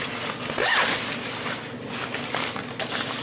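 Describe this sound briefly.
Plastic zipper on a ripstop nylon daypack being run back and forth, sliding smoothly without snagging.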